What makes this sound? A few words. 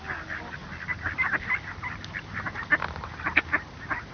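duck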